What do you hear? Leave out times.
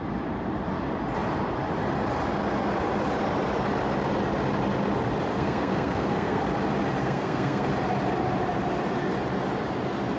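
New York City subway express train running through the station on the center tracks without stopping: loud, steady rail noise with a low motor hum.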